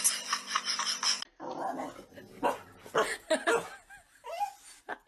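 A dog yipping and whimpering in short, rising and falling cries, starting about one and a half seconds in. Before that, a rapid ticking over a steady hum cuts off abruptly.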